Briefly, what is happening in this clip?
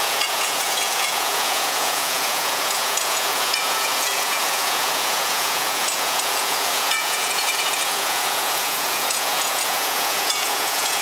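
Glass vial forming machine running: a steady hiss with light mechanical clicking and clinking scattered through it.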